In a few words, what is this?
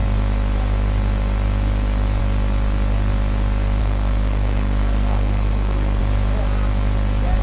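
mains hum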